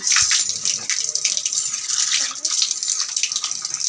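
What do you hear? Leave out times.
Water running from an open tap and splashing onto a wet puppy and the concrete below, with irregular splashes as hands wash the dog under the stream.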